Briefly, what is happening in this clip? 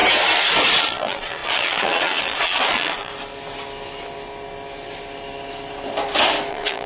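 Small hydraulic scrap shear on a wheeled excavator working a pile of scrap metal: irregular loud crashes, clanks and scraping of metal, over the steady hum of the machine's engine.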